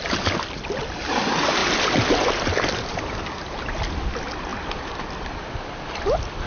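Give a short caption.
Shallow sea water sloshing and splashing around a person wading and a small dog swimming.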